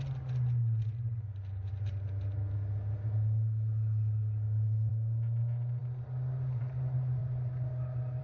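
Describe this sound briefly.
Honda Civic's four-cylinder engine under load at track speed, heard from inside the cabin, with wind and tyre noise throughout.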